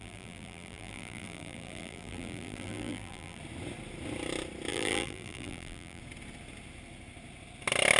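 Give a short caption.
Can-Am Outlander XMR 1000R's V-twin engine running at low speed through deep mud, its note rising and falling with the throttle.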